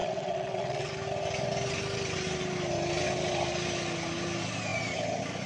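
Electric motors of RC model Kobelco excavators whining steadily as they dig. The whine sags slightly in pitch and stops about four and a half seconds in, over a throbbing drone that swells and fades repeatedly.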